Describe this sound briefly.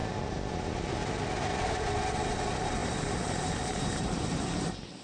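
SpaceX Starship SN15's Raptor rocket engines firing during the landing burn.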